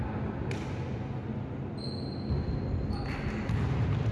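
Basketball bouncing on the wooden-sprung court floor of a sports hall: a few separate sharp thuds that ring on in the hall, over a steady background of hall noise.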